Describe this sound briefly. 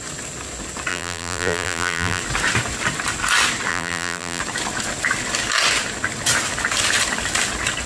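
Turmeric spice paste sizzling in a wok while a spatula stirs and scrapes the pan, giving sharp scraping clicks.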